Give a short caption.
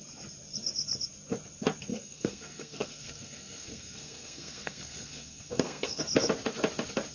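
Hands working soft dough on a steel tray.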